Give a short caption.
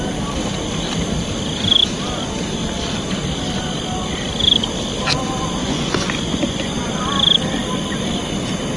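Night insects: a steady high cricket trill.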